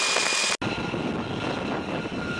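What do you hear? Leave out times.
Fighter jet engines on an aircraft carrier's flight deck: a loud, steady jet roar with a high turbine whine that rises and falls, cutting abruptly from one shot to the next.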